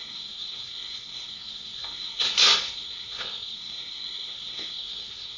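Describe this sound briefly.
Sharp clicks and knocks of a glass pane and the metal of a gas grill lid being handled and fitted into the lid's window.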